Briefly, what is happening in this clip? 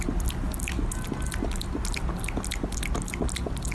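A kitten licking and smacking at a squeeze-tube cat treat: rapid wet clicks of tongue and mouth over a low rumble.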